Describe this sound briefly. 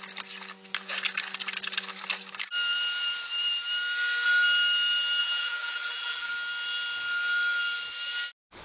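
A hand plane shaving along the edge of a curved wooden handrail piece, in repeated scraping strokes.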